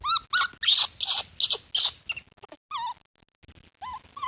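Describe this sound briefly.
A baby monkey giving a series of short, faint, high calls that rise and fall in pitch.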